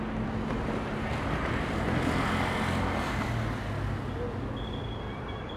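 A road vehicle passing close by: its noise swells to a peak about two and a half seconds in and then fades away.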